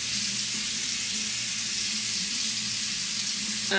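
Bathroom sink tap running steadily into the basin, an even hiss of water.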